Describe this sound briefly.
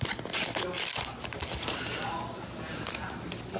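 Foil wrapper of a Topps Chrome WWE trading-card pack being torn open and crinkled by hand.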